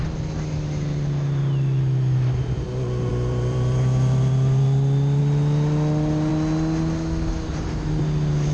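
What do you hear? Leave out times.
Kawasaki Z900RS inline-four engine heard from on the bike while riding. The revs climb, hold steady, dip and climb again through the bends.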